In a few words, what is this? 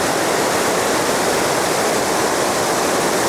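waterfall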